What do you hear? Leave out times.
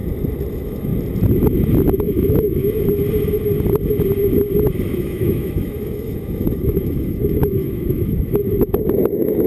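A car driving along a road, heard through a camera microphone mounted on the outside of the car: heavy wind rumble with the engine note rising and falling underneath.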